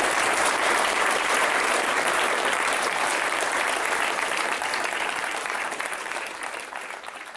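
Audience applauding after a lecture, fading over the last few seconds and then cut off to silence near the end.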